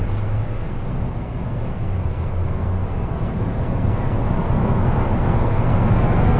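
Steady low vehicle rumble with a faint hum in it, growing louder and brighter over the last few seconds.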